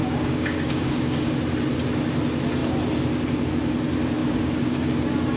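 Portable drum concrete mixer running with a steady, even drone, with a few light clicks and knocks about a half and one and a half seconds in.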